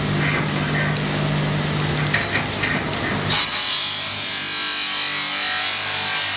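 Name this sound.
workshop noise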